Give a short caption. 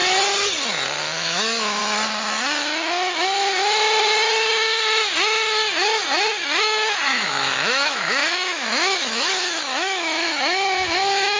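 Steady high whine of a radio-controlled model helicopter flying.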